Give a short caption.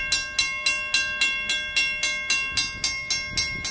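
WCH mechanical crossing bell ringing with steady, evenly spaced strokes.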